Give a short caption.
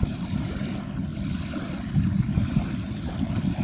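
Wind buffeting an outdoor microphone at the waterside: a steady, gusty low rumble with a faint hiss above it.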